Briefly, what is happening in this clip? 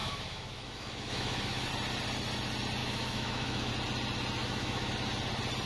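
Large 36-inch sawmill band saw running steadily, its motor and blade making an even drone.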